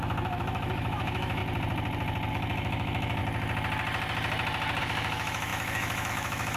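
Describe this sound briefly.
Floodwater flowing over a road, a steady rush of water.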